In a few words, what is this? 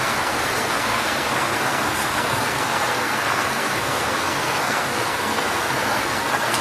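rain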